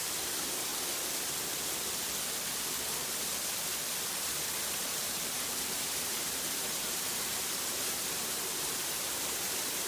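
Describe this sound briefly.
Shallow river water rushing over rocks, with a faint wavering whine from the RC truck's electric motor underneath.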